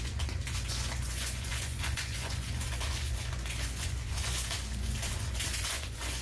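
Clear plastic wrapping crinkling and crackling in irregular bursts as a small wrapped lotion bottle is handled and turned over, over a steady low hum.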